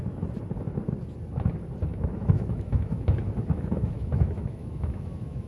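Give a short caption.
Aerial fireworks shells bursting in quick succession: a dense run of bangs and crackling pops over a low rumble.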